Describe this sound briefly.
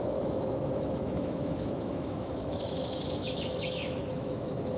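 Looped recording of birdsong.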